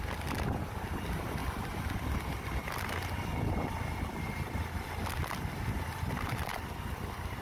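Low rumble of a moving vehicle on the road with wind noise on the microphone, broken by four short sharp knocks or rattles spread through.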